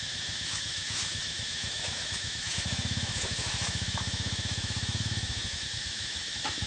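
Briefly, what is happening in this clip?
Steady high insect drone of tropical forest, a constant even buzz.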